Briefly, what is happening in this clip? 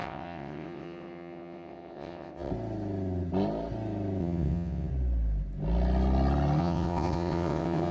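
Mercedes-Benz C300 (W205) with its 2.0-litre turbocharged four-cylinder breathing through an aftermarket RES valved exhaust, accelerating hard in repeated pulls, the pitch rising through each gear and falling between.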